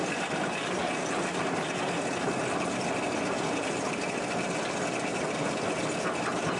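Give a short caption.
Billard T75 diesel locotracteur running steadily, heard from inside its cab as it hauls a narrow-gauge train along the track.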